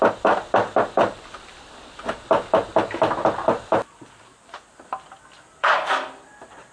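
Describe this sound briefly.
Claw hammer driving roofing nails with bottle-cap washers through a corrugated metal sheet into a bamboo frame.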